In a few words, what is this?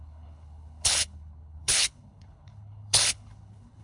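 spray gun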